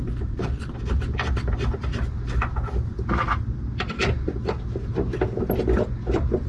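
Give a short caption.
Small irregular metal clicks and scrapes of an L-shaped key turning the bolts of a tailgate check's mounting plate into a Jeep Wrangler's body, bolts being run in by hand before final tightening. A low steady hum runs underneath.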